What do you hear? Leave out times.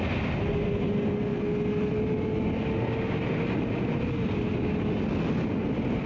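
Sport-bike engine running at steady high revs under way.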